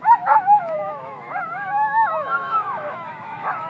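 Several restrained saluki hounds whining and yelping in overlapping high, wavering cries that slide up and down in pitch, straining to be let go at the start of a race.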